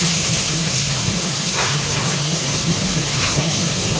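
Stir-fry sizzling steadily in an aluminium wok as Chinese broccoli (kailan) stems, shrimp, chili and shallots fry in hot oil, over a steady low hum. Two brief clicks sound about two and three and a half seconds in.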